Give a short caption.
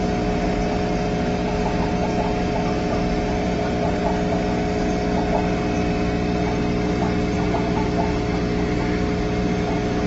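Aquarium pump running with a steady hum of several held tones over a soft even hiss, with faint scattered ticks.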